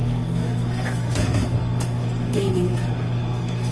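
Microwave oven running with a steady low hum, with one sharp knock about one and a half seconds in.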